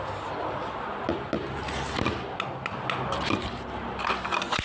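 Sharp plastic clicks and knocks from a Glock 18 airsoft pistol and its magazine being handled, about ten irregular clicks starting about a second in, over a steady hiss.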